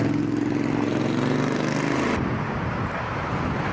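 Motor vehicle engine running with a steady, slightly falling hum, cut off abruptly about two and a half seconds in by a rougher rumble of traffic and road noise.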